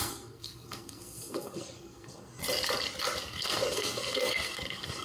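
A snip of kitchen scissors through a rose stem about half a second in. From about two and a half seconds in, a bunch of rose stems is pushed down into a glass vase full of ice water: ice cubes clink against the glass and water sloshes.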